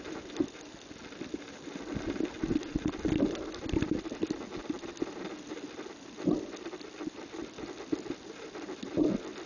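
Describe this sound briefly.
Underwater sound picked up by a submerged camera.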